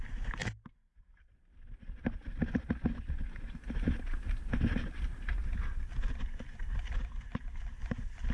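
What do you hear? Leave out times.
Mountain bike descending rocky singletrack: a steady low wind rumble on the microphone with constant rattling as the tyres run over loose stones and the bike shakes.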